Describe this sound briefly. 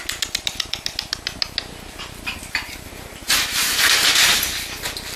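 Cairn terrier puppies at play.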